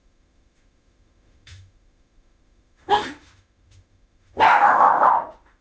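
Norfolk terrier barking twice at a balance ball: a short bark about two and a half seconds in, then a louder, longer one about a second later.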